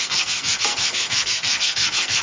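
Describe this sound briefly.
Hand sanding.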